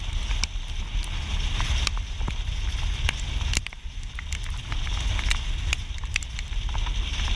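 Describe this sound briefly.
Wind buffets the microphone of a camera riding on a racing chuckwagon. Under it runs a steady rumble from the wagon and its four-horse team on the dirt track, with many scattered sharp clicks and crackles.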